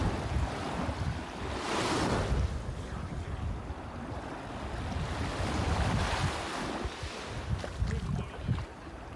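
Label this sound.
waves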